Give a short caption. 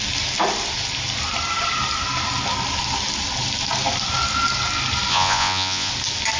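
Breaded yogurt cake pieces deep-frying in hot oil with a steady sizzle, with metal tongs clicking against the pan as they are turned.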